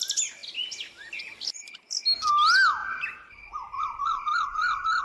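Birds chirping and whistling. A fast, buzzy trill at the start gives way to assorted short chirps and a rising-and-falling whistle about halfway through, then a run of quick repeated notes near the end.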